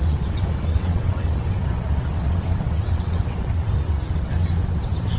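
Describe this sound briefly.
Insects, crickets by their sound, chirping in short repeated chirps at one high pitch, over a low steady rumble.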